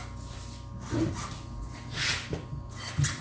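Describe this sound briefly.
A man breathing hard in short, noisy exhalations as he strains to shift a heavy rubber excavator track by hand.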